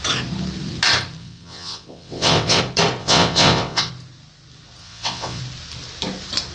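A steel spoon stirs poha in a metal kadai, scraping and clinking against the pan. There is a quick run of about six sharp strokes in the middle.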